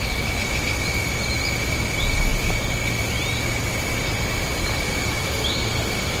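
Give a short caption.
Tropical rainforest ambience: a steady, high-pitched insect drone with a few short rising chirps above it.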